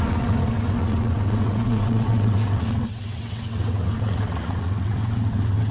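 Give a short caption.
A GE ES44C4 and an EMD SD70ACe diesel locomotive running as the rear distributed-power pair of a coal train, passing and pulling away with a steady deep engine drone.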